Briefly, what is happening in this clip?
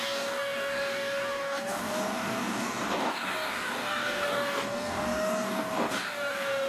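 Sharp EC-KP7F-A canister vacuum cleaner running steadily, its motor whine rising and falling in pitch several times as the skirt fabric is sucked into the nozzle, blocking the airflow, and is pulled free. A few brief knocks of the nozzle and tube come through the motor noise.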